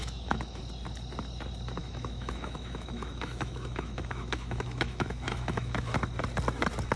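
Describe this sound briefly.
Paso Fino gelding's hooves on asphalt in its quick, even four-beat gait.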